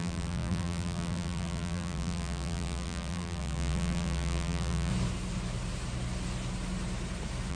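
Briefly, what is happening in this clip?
Water jets from a fireboat's spray nozzles hissing and splashing onto the lake surface.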